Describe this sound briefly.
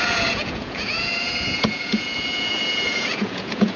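A small sailboat's gear creaking and squealing as it works in a seaway.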